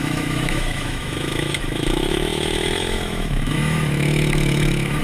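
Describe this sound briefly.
Dirt bike engine running as the bike rides over sand and rocks, its revs rising and falling with the throttle.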